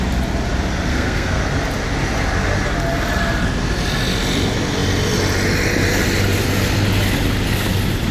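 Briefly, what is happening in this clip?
Canal tour boat's engine running with a steady low rumble as it moves through the canal, under an even wash of outdoor city noise.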